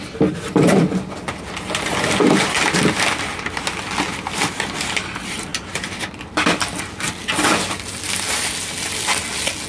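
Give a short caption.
Crumpled packing paper rustling and crinkling as hands dig through a cardboard box, loudest in a long stretch of rummaging, with scattered bumps and clicks against the cardboard.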